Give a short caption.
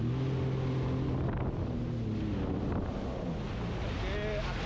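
Sea-Doo jet ski running under way, its engine pitch stepping up and down several times as the throttle changes, with water rushing and spraying in the wake and wind buffeting the microphone.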